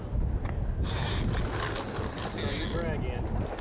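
Wind buffeting the microphone, a steady low rumble, with two brief hissing gusts about one and three seconds in and faint voices in the background.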